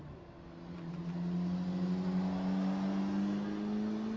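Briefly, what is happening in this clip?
Zenvo TSR-S's twin-supercharged V8 accelerating hard past.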